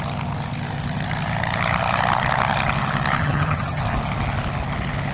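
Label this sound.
aircraft engine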